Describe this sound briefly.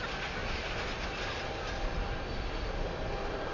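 Boeing 787-8's Rolls-Royce Trent 1000 jet engines at takeoff thrust during the takeoff roll: a loud, steady roar with a faint steady whine above it.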